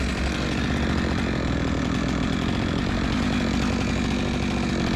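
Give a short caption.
Stihl MS 462 chainsaw cutting a felled log.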